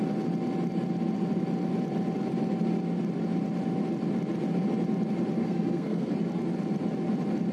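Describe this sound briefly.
Cabin noise of a Boeing 777-300ER climbing after takeoff, heard from a window seat over the wing: the GE90-115B turbofans at climb power make a steady, loud drone with a thin steady tone held above it.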